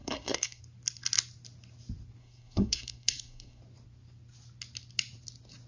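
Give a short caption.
LEGO tiles and bricks being handled and pressed onto a plate: irregular sharp plastic clicks and taps, some close together, over a faint steady low hum.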